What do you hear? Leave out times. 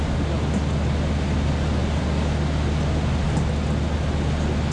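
A carnival cart's Power Electrics generator engine running steadily under load, a constant low hum with a noisy rush over it.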